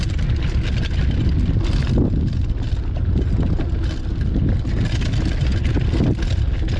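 Mountain bike descending a rocky trail: tyres crunching over loose stones and the bike rattling with many small knocks, over a steady low rush of wind on the microphone.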